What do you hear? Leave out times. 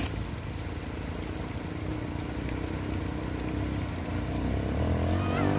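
ATV engine running as the quad bike drives through a shallow river, with water churning around its wheels.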